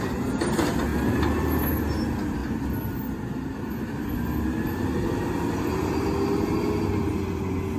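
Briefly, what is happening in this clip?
Natural-gas Peterbilt 320 refuse truck with an Amrep automated side-loader.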